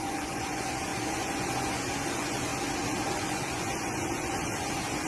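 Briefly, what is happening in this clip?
A row of ZAAMP screw oil presses pressing soybeans, their motors and gear drives running together as a steady, even machine noise with a constant hum through it.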